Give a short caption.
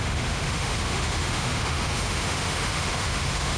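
Wind buffeting a compact camera's built-in microphone: a steady, loud low rumble that flutters constantly, with a hiss of outdoor noise above it.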